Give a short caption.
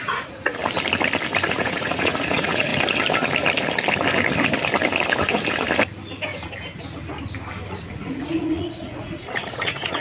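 Village chickens clucking.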